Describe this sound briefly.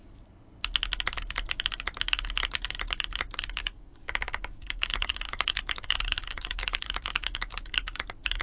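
Typing on a Mode65 aluminium mechanical keyboard with lubed Gazzew Boba U4T tactile switches, a POM plate and GMK keycaps: a dense, steady run of keystrokes with a few short pauses.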